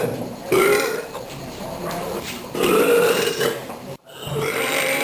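A man belching loudly, four burps one after another.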